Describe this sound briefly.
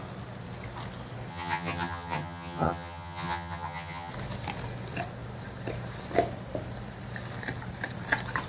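Pit bull chewing on a lamb bone.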